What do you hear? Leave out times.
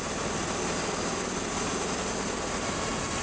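Steady noise of a tiltrotor aircraft in flight, engine and rotor drone mixed with rushing wind, as heard aboard an MV-22 Osprey.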